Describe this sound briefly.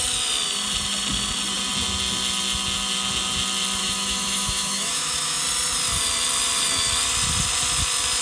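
Electric fishing reel's motor whining steadily as it winds in line against a hooked fish on a hard-bent rod. The whine's pitch dips and recovers again and again as the fish pulls against it.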